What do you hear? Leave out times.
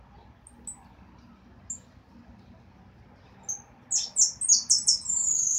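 A caged saffron finch (jilguero dorado) singing in four short bouts of quick, high, repeated chirping notes.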